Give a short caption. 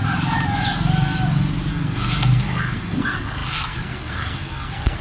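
Chickens in the background, a rooster crowing and hens clucking, over a steady low hum. Several short, crisp cuts are heard as snake gourd is sliced into rings on a curved fixed-blade cutter.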